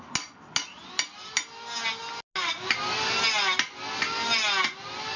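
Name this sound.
hammer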